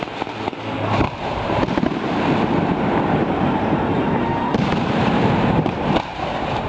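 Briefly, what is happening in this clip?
Fireworks display going off: a continuous barrage of rockets and aerial shells, bang after bang with crackle between, rising and falling in intensity without a break.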